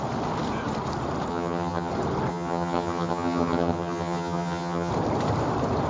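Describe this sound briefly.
Airliner jet engines rumbling steadily, with a faint held hum in it.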